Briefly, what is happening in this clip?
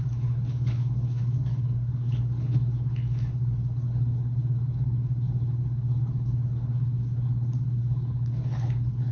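A steady low hum, with a few short clinks of a serving spoon against a metal pot and plates as food is dished out.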